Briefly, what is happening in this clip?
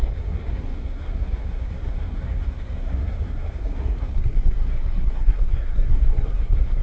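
Electric air-circulator fan running steadily, heard through a shotgun microphone: a constant rush of air over a strong low rumble.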